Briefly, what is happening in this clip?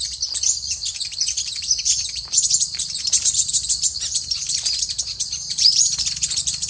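Sunbirds chirping: a continuous stream of short, high-pitched chirps and twitters, with louder calls scattered through it.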